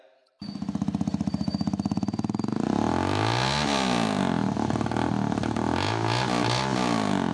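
Modified 200 cc motorcycle engine running loud. It comes in suddenly about half a second in with a fast pulsing beat, then is revved up and back down twice.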